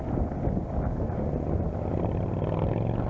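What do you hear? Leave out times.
Wind buffeting a bicycle-mounted camera's microphone, mixed with the rattle of the bike rolling over a rough dirt track.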